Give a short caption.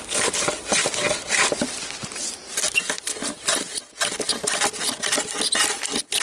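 Small metal hand plane shaving the face of a wooden plank in quick repeated strokes, each pass a short scrape of blade on wood.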